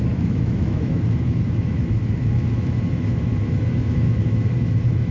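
Boeing 737-800's CFM56-7B turbofan engines at takeoff thrust, heard inside the cabin beside the wing: a loud, steady low rumble with a faint steady whine above it as the jet lifts off and climbs.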